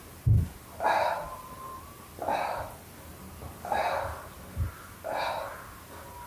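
A person breathing hard while exercising, with a forceful exhale about every one and a half seconds. A dull thud, likely a foot landing on the carpeted floor, comes just under half a second in and is the loudest sound; a fainter one follows later.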